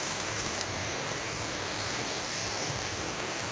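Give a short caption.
Steady outdoor rushing hiss, even in level throughout.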